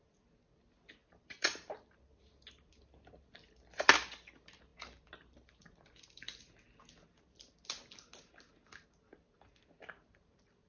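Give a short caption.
Close-up eating of Maryland blue crabs: shells picked apart by hand and crab meat sucked and chewed, heard as scattered short bursts of crunching and mouth sounds.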